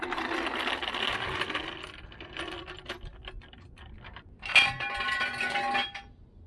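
Ratchet wrench clicking as a 10 mm bolt is run in under the car. About five seconds in comes a sharp metallic clink that rings for over a second, then the sound cuts off.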